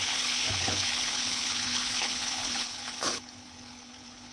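Onion pieces frying in hot oil in a steel kadhai: a loud, steady sizzle. About three seconds in there is a short knock, and the sizzle then drops sharply.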